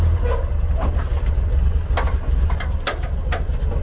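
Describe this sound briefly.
The air-cooled flat-four engine of a 1978 VW Super Beetle running with a steady low rumble.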